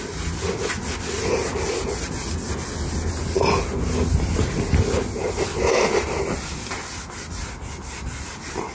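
Cloth rag rubbing faintly over a plastic headlight lens, wiping off the excess of a just-sprayed protectant, with a couple of brief louder scuffs about three and a half and five and a half seconds in.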